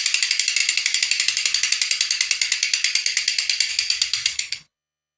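Mountain-bike rear hub freewheeling: the pawls clicking rapidly, about a dozen clicks a second, easing slightly before cutting off abruptly about four and a half seconds in.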